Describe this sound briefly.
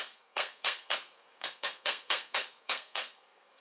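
Small hammer tapping a bent-wire line guide into place on a roller speargun: a few scattered light taps.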